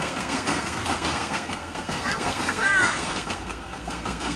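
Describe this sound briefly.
A Metra diesel commuter train of bilevel cars passing across the water: a steady low engine rumble.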